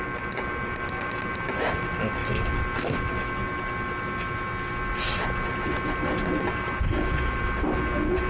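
Scattered clicks of a computer mouse and keys, one louder about three seconds in, over a steady high-pitched hum.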